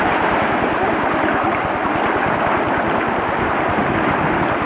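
Small sea waves washing and breaking over low rocks along the shore, a steady surging hiss, with wind buffeting the microphone.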